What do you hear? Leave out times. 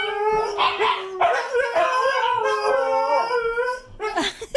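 Siberian huskies, adults and a puppy together, howling in several overlapping, wavering voices, with two brief breaks.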